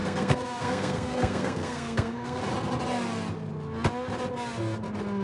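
Ford Mustang GT's V8 exhaust held at high revs, with several sharp pops cracking out. Near the end the revs fall away and the note glides down.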